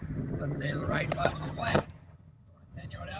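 Indistinct voices talking over wind rumbling on the microphone, with a few sharp clicks about one to one and a half seconds in and a quieter spell just after the middle.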